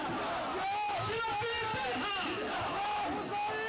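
A large crowd of men shouting a slogan together, many raised voices overlapping without a break.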